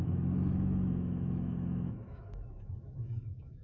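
Toyota Land Cruiser GXR's remapped V8 twin-turbo diesel engine heard from inside the cabin, held at steady revs with a deep rumble, then easing off sharply about two seconds in.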